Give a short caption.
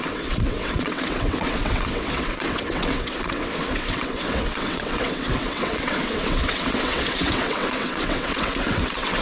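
Rockrider AM 100S mountain bike rattling and clicking over rough ground, under a steady rustle of tyres on the trail, with wind buffeting the microphone.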